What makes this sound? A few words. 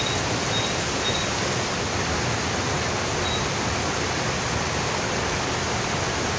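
fountain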